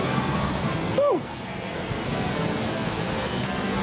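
Artificial waterfall pouring over rockwork in a steady rush, mixed with the murmur of a crowd.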